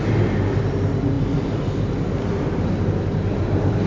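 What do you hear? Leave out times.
Sports hall room tone.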